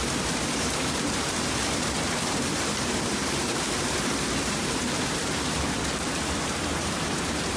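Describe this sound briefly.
Heavy rain pouring down: a steady hiss with scattered drop taps.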